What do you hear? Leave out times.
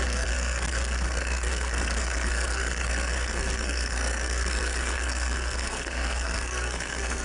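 Gyroplane engine running steadily on the ground, heard as a low rumble.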